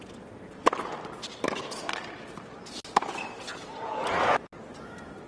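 Tennis racket strikes on the ball during a hard-court rally: four sharp pops about a second or two apart over a low crowd hush. A louder swelling player's grunt comes just after four seconds and cuts off abruptly.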